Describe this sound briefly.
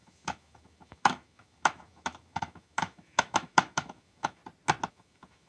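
Small screwdriver driving screws back into a laptop's plastic bottom cover.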